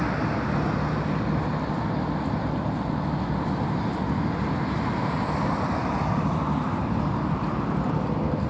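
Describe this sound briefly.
Steady outdoor rumble like road traffic.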